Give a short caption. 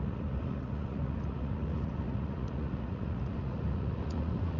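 Road noise inside a moving car on a highway.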